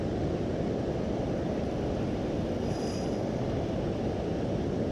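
Steady low rumble of wind buffeting the camera's microphone, mixed with the rush of the fast-flowing river current.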